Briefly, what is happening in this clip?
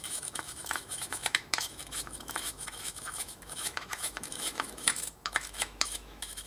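A small wire brush scrubbing the chrome-plated pistons of a Kawasaki GPZ500 front brake caliper in quick, irregular scratchy strokes, scouring off rust and crud before the pistons are pushed back in.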